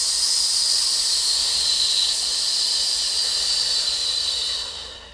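A long, slow exhale hissed out through nearly closed lips, with the tongue raised toward the top teeth to resist the air: a resisted exhale that works the diaphragm. The hiss holds steady, then fades out about five seconds in.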